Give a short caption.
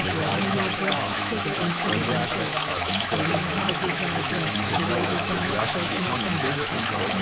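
Steady running water, like a flowing stream, continuing without a break, used as the background sound bed of a subliminal track.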